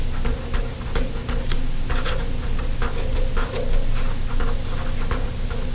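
Marker pen writing a short phrase on paper: a run of short, irregular scratchy strokes, over a faint steady low hum.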